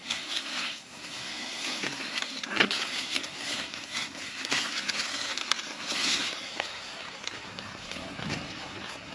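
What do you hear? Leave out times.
Large zucchini leaves and hollow stems rustling as the plants are handled, with irregular crackles and snaps as zucchini are cut from the vine with a knife.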